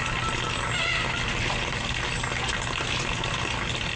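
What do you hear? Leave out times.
Clothes being handwashed in a metal basin of soapy water: wet fabric rubbed and scrubbed between the hands, with steady small splashes and sloshing.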